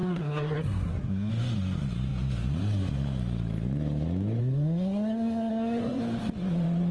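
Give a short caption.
Rally car engines revving hard on a gravel stage, climbing in pitch and dropping sharply again and again as the drivers shift through the gears.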